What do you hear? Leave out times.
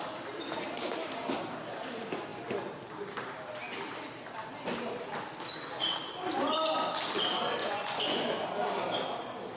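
Table tennis ball rallies: sharp, hollow pings of the celluloid ball struck by paddles and bouncing on the table, coming in runs with short gaps, over background chatter that echoes in a large hall.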